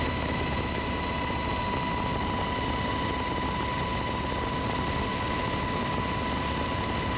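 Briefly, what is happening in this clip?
Cabin noise of a UH-60 Black Hawk helicopter in level flight: a steady rushing drone with an even high-pitched whine over it.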